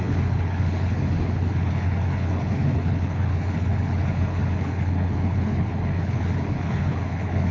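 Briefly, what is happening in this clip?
Steady road and engine noise of a moving car heard from inside its cabin, a constant low rumble under the tyre hiss.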